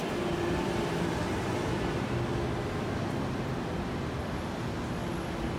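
Steady background noise of an open concrete parking structure: an even low rumble and hiss with faint steady tones.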